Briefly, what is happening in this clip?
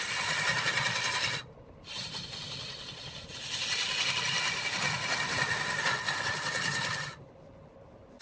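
Turning tool scraping into a large wooden blank spinning on a belt-driven lathe: a loud grinding hiss with a high whine on top.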